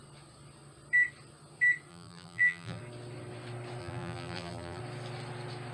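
Microwave oven keypad beeping three short times as the cooking time is entered, then the oven starting about three seconds in and running with a steady hum.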